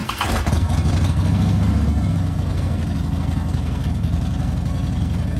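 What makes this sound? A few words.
motorcycle engine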